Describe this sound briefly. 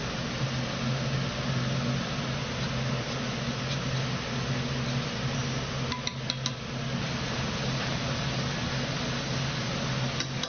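Restaurant kitchen noise: a steady low machine hum with occasional sharp clinks of dishes and utensils.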